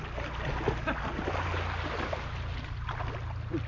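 Sea water splashing and sloshing around people wading waist-deep, with faint distant voices and a low wind rumble on the microphone.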